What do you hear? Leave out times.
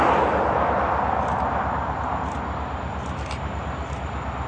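Four-axle diesel locomotive hauling a freight train on an approach, its engine a steady low throb with a whine that sets in and grows louder as it nears, and light clicks from the wheels.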